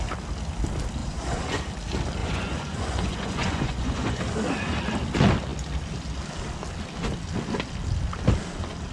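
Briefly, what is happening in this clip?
Rustling and scraping of a person climbing out of a rocky cave entrance and setting down large woven plastic bags, with several sharp knocks.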